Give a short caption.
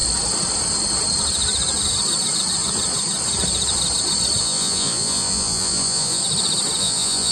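Dense, steady chorus of crickets trilling high.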